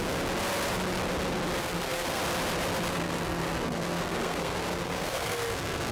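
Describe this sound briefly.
Onboard audio from a small electric FPV drone in flight: its motors and propellers give a steady buzzing whine over a loud rush of air.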